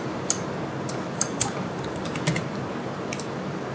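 Irregular clicks of a computer mouse and keyboard, about a dozen over a few seconds, some in quick runs, over a steady faint hiss.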